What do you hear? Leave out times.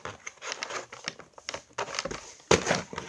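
Doll packaging being handled.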